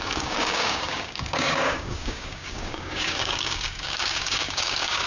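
Plastic freezer bags crinkling and rustling as they are unwrapped by hand and strips of packing tape are pulled off them, in irregular bursts.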